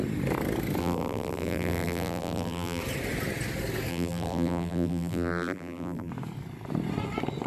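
Motorcycle engine running close by amid road traffic. About five and a half seconds in, an engine revs up and drops back.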